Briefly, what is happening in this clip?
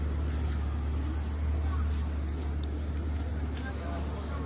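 City street traffic with a heavy vehicle's engine running close by.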